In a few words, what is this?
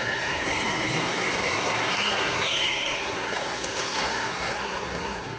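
electric drill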